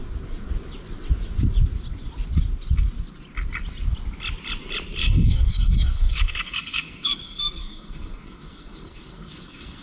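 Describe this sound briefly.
A chorus of frogs croaking in repeated bouts of fast, pulsed rattling calls. Loud low rumbling thumps come and go between and under them.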